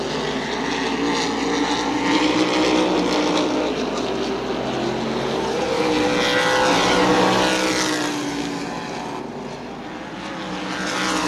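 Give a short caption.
Open-wheel modified race cars running at racing speed around a short oval, their engines swelling and fading again and again as the cars go by, the pitch dropping as each passes.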